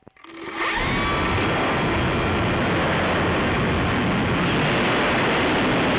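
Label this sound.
model aircraft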